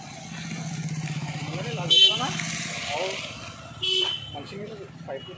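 Street sound: a motorcycle engine running close by, with two short horn toots about two seconds apart and voices in the background. Near the end a loud steady rush of water starts, from the burst drinking-water pipeline spilling onto the road.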